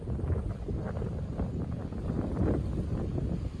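Wind buffeting the microphone: an uneven low rumbling noise.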